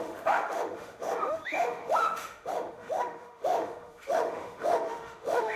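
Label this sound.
dog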